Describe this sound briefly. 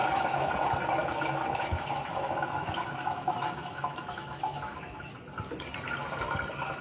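Whey from curdled milk pouring out of a steel pot onto a cloth-lined strainer, splashing and trickling as it drains through.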